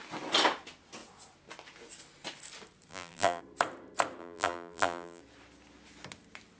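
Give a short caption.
Scattered knocks and clicks of metal handling and vise work.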